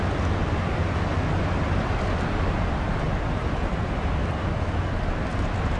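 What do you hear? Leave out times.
Wind buffeting the microphone and sea water churning along the hull of a ferry under way, over the steady low rumble of the ship.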